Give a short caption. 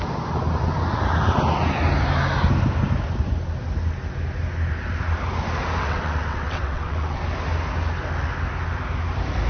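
Dodge Challenger Scat Pack's 6.4-litre V8 running through a dual exhaust with Vibrant glass-pack mufflers and the rear mufflers removed.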